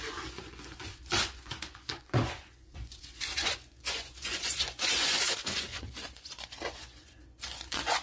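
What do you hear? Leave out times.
Plastic cling wrap being pulled, torn and crinkled as it is stretched over a mixing bowl and pressed down around the rim. It comes as many short, irregular crackles.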